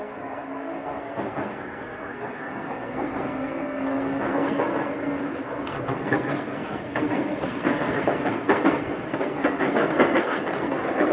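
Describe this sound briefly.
Running sound of a Sotetsu 8000 series train with renewed traction equipment, heard from inside the car.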